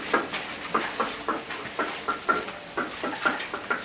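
Light, irregular clicking and tapping, several taps a second, of a puppy's claws scrabbling on a tiled floor as it chases a dragged feather boa.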